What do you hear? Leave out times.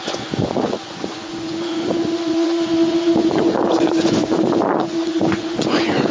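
A steady drone held on one low note.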